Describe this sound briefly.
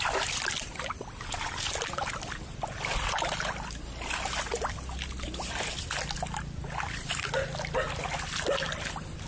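Water splashing and trickling in small, irregular splashes over a low steady rumble.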